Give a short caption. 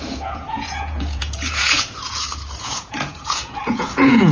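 Close-up eating sounds: chewing and crunching of food in irregular bursts.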